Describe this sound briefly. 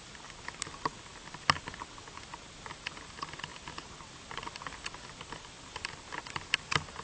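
Tennis balls being struck by rackets and bouncing on a clay court.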